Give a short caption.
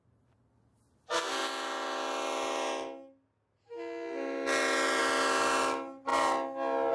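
Vehicle-mounted multi-chime train-style air horn blowing a loud chord in four blasts.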